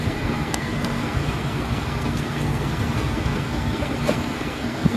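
Steady low engine drone with a faint constant whine, over wind noise, and a couple of light knocks near the end.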